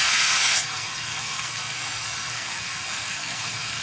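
A loud, even hiss that drops off sharply under a second in, leaving a fainter steady hiss.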